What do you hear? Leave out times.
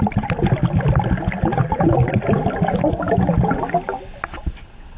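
Scuba diver's exhaled bubbles rushing and crackling from the regulator, heard underwater, in about five long bursts with quieter pauses between breaths.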